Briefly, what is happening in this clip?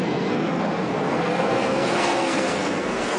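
Several 410 sprint cars' methanol-burning V8 engines running on a dirt oval, their pitch repeatedly rising and falling as they lap through the turns.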